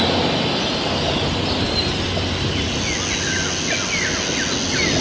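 Outdoor forest ambience: birds chirping in many short calls over a steady hiss, with a high steady whine joining for about two seconds in the second half.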